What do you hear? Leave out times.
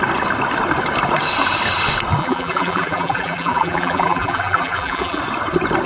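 Underwater ambience picked up by a submerged camera: a steady crackling hiss.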